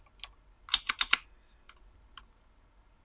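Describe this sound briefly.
Typing on a 60% hot-swap mechanical keyboard fitted with Kailh Box Jade clicky switches, each keystroke a sharp, loud click.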